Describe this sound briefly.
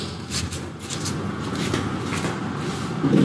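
Camping gear being shifted and set down inside a steel elevator car.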